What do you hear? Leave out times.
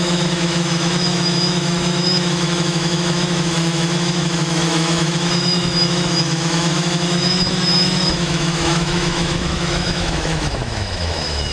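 A small vehicle's motor running at a steady pitch.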